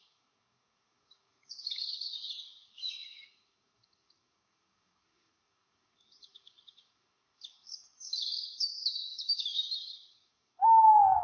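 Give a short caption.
Wild birds calling.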